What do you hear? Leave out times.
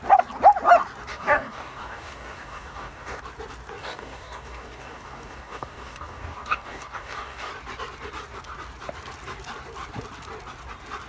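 A large pack of dogs on the move, panting.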